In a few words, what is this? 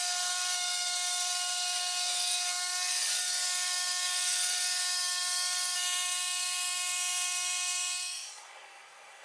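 router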